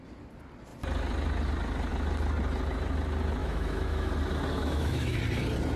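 Loud, steady low rumble of a heavy vehicle's engine, cutting in abruptly about half a second in.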